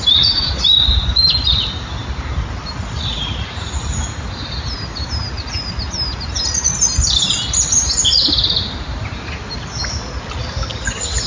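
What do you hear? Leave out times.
Small songbirds singing and chirping, many short rising and falling notes, over a low rumble.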